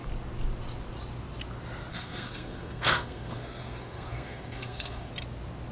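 Small metal clicks and clinks of a combination wrench on the nut and steel of an LED light-mount bracket, turned by hand, with a short scrape about two and a half seconds in.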